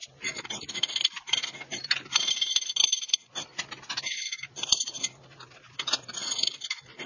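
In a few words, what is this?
angle grinder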